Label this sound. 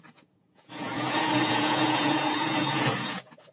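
cordless drill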